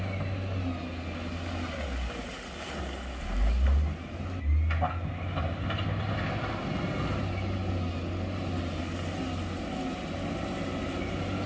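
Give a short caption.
Heavy diesel earthmoving machine's engine working under load, revving up and down repeatedly.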